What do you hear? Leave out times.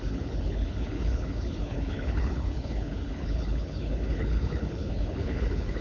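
Freight train cars rolling past, a steady loud rumble of steel wheels on rail.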